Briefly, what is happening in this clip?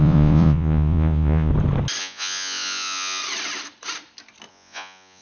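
A Subaru driving on a gravel road.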